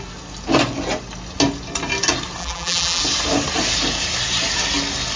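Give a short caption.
Pieces of goat meat frying in hot oil with fried onions in an aluminium kadai, stirred with a spatula that scrapes and knocks against the pan.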